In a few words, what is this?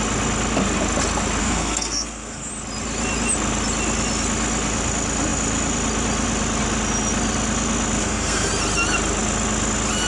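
backhoe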